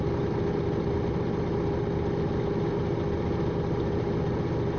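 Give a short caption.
Detroit Diesel Series 60 diesel engine of an MCI D4000 coach running steadily at constant revs, heard from inside the bus: a low drone with a steady tone over it.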